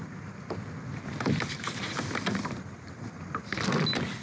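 Wind and water against a plastic kayak, a steady rough rush with clusters of light clicks and knocks about one and a half seconds in and again near the end.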